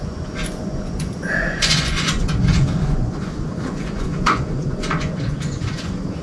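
Scattered light clicks and taps of hands working a small metal patch against a rusty bicycle rear fender, with a brief squeak about one and a half seconds in.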